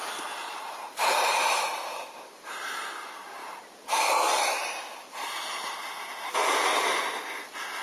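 A man breathing hard and heavily, with loud rushing breaths about every two and a half seconds.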